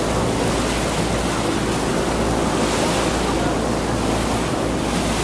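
Steady rush of wind and water heard from a moving boat on open water, with a low steady hum underneath.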